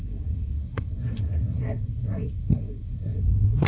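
Steady low rumble of a moving car heard from inside the cabin, growing louder near the end, with a couple of sharp clicks.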